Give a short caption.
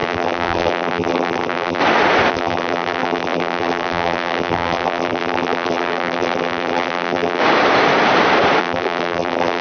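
Fast-flowing river water rushing steadily, a dense even roar of running water.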